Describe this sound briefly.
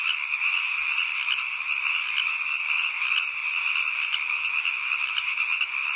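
A steady, dense chorus of calling frogs, a fast continuous trill that never lets up.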